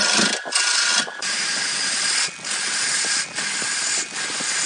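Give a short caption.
A turning tool cutting into a log spinning on a wood lathe, peeling shavings off in a dense, high rasp.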